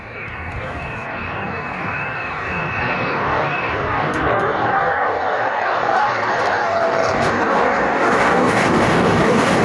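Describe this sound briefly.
Avro Vulcan XH558's four Rolls-Royce Olympus jet engines on a low pass: a high whine.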